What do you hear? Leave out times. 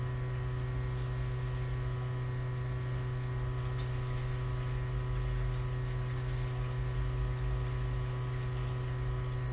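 Steady low electrical hum with several faint steady higher tones over it, and two short hissy swishes late on.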